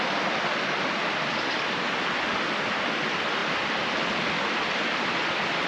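A steady, even rushing noise with no gusts, clicks or breaks.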